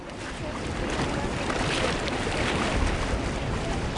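Steady rushing noise of choppy sea water with wind buffeting the microphone, building up over the first second.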